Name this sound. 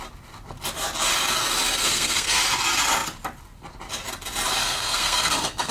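knife cutting paper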